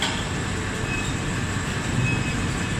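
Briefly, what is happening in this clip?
Automatic ring-forging line machinery running, robot arm and CNC ring rolling machine working hot steel: steady mechanical noise with a low hum and a few sharp metal knocks.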